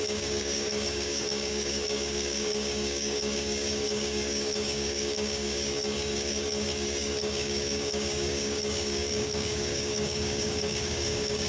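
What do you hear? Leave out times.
Dump truck's diesel engine idling steadily, heard from inside the cab.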